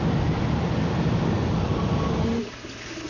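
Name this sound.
car interior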